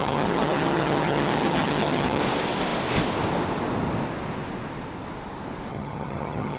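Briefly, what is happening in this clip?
Ocean surf breaking on a sandy beach: waves crash and wash up the shore in swells of rushing noise that rise and fade.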